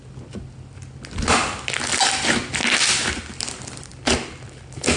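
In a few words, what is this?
slime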